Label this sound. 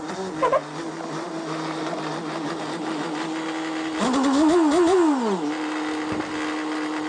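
tracked vehicle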